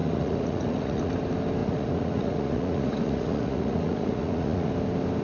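Steady low machine hum of the laboratory's air handling, unchanging throughout.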